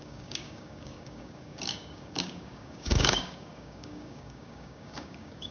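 Female canary rustling and scratching in the dry jute fibres of her nest cup in short bursts. About two and a half seconds in there is a louder brief flutter of wings as she leaves the nest, and near the end a short high chirp.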